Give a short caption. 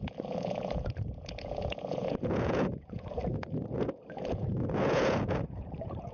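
Muffled underwater rushing and gurgling picked up by a camera in a waterproof housing as it moves through shallow water, with irregular knocks and thumps against the housing.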